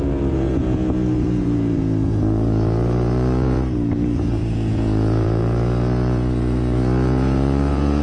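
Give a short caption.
Benelli RNX 125 motorcycle engine through a replica Akrapovic exhaust.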